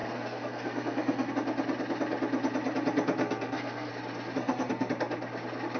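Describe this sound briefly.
Wood lathe running with a steady hum while a turning tool cuts the spinning Osage orange blank, giving a fast, rhythmic chatter that swells and fades.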